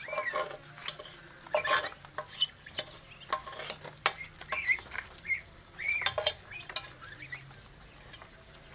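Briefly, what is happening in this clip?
Young poultry peeping.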